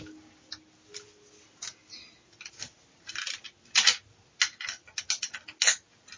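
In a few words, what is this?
Lego bricks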